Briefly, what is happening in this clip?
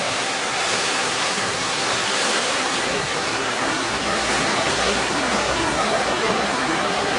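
Ceasefire water mist kitchen fire suppression system discharging onto a kitchen fire.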